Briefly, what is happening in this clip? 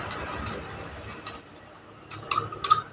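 Small metal clicks and clinks with a faint ringing as a screwdriver turns a screw in the metal knob of a food warmer's glass lid.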